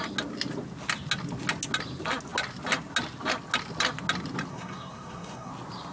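Sharp light clicks and ticks, several a second, from the rear suspension of a 2001 Jaguar X-Type as the car is bounced on a trolley jack under the spring plate with the wheel hanging; they stop about four and a half seconds in. The loud creak is absent, which shows the spring and shock absorber are not the cause and points to the control-arm joints linking the wheel.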